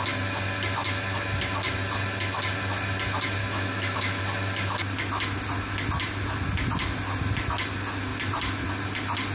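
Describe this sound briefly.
Bucket milking machine running on a cow: the pulsator clicks in an even rhythm over the steady hum of the vacuum pump, with a hiss of air and milk drawn through the teat cups and hoses.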